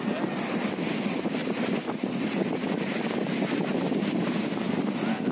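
Small waves washing onto a sandy beach, with wind buffeting the microphone; a steady, unbroken noise.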